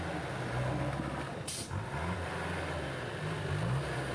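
Off-road 4x4's engine running under changing throttle, its note rising and falling, with a short hiss about one and a half seconds in.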